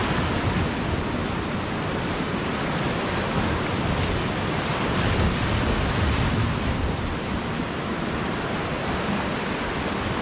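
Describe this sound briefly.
Whitewater rapids rushing and splashing around the bow of an inflatable raft running through them: a loud, steady rush of water.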